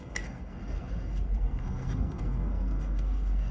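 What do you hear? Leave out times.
Small paper-and-plastic razor-blade packets being handled: light rustling with a few small clicks.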